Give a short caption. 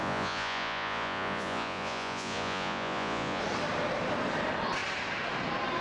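Ice hockey play in a rink: repeated knocks and thuds of sticks, puck and boards over steady rink noise, with brief shouts from players.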